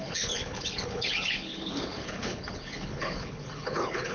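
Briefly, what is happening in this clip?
Budgerigars chirping and chattering.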